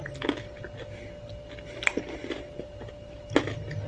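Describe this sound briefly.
Chewing a bite of a Reese's peanut butter cup with pretzel pieces inside, with irregular sharp crunches as the pretzel bits break between the teeth. A faint steady hum runs underneath.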